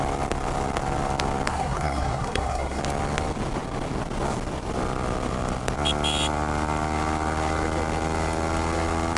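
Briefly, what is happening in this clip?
Sport motorcycle's engine running at steady high revs at highway speed, heard from the rider's seat with wind rushing past the microphone. The engine note holds steady for long stretches and shifts a few times.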